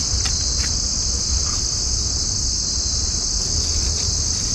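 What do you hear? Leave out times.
Steady high-pitched chorus of insects, with a low hum underneath.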